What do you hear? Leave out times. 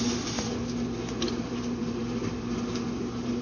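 Steady low electrical or motor hum.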